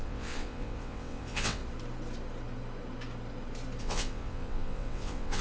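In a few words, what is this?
trading cards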